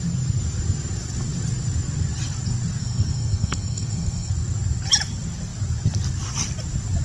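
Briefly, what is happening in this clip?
Outdoor ambience: a steady low rumble with a thin, constant high-pitched tone over it, broken by a few short chirps or squeaks.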